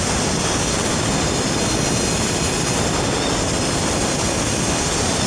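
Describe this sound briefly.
Steady rushing hiss of a zip-line ride: wind over the microphone and the trolley's pulleys running along the steel cable.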